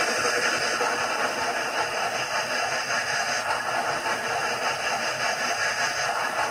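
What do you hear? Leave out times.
Sound decoder of a Hornby A4 'Kingfisher' model steam locomotive, playing through the model's small speaker.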